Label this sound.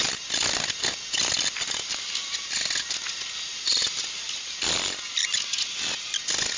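hand saw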